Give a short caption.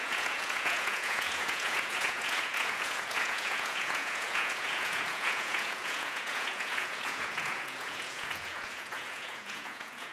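Audience applauding.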